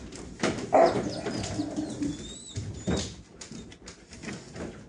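Husky-wolf mix dogs making low grumbling growls and whines, with a thin high squeal about three seconds in. Scuffling bumps against the wooden box come throughout, the loudest about a second in and again at the end.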